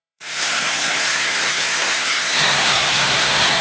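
Steady heavy rain falling, an even hiss that starts a moment in and gets fuller and deeper about halfway through.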